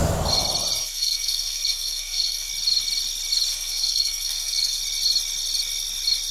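Crickets chirping faintly in a steady pulsing rhythm, about two pulses a second. A low rumble fades out during the first second.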